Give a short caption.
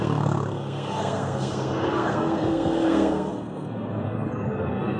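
Heavy, slow-moving highway traffic heard from a car: a steady rush of engines and tyres.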